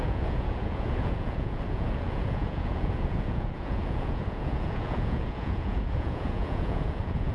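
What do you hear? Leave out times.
Wind rushing over the microphone of a camera on a moving road bike.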